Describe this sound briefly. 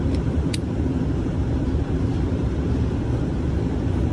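Glock 43x 9mm pistol fired shot after shot in an indoor range, each shot ringing off in a long echo.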